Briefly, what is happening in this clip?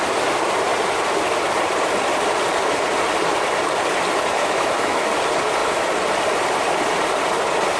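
Shallow, clear mountain river running over stones and gravel riffles: a steady, even rush of flowing water.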